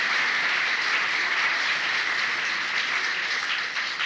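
Audience applauding, a dense steady clapping that begins to die down near the end, heard on an old cassette tape recording.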